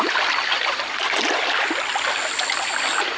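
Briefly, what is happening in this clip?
Shallow rocky stream running, with irregular splashing of feet wading through the water.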